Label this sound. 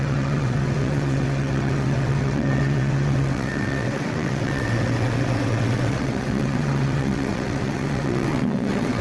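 car engine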